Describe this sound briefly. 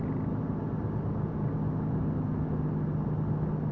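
Semi-truck's diesel engine running steadily at low speed: a continuous low drone.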